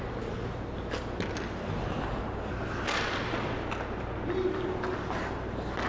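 Ice hockey play on an indoor rink: skates and sticks clicking and scraping on the ice over a steady low arena hum. A sharp crack of stick or puck sounds about three seconds in, and a smaller one near the end.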